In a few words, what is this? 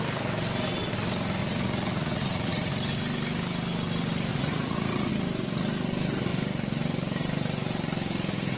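engine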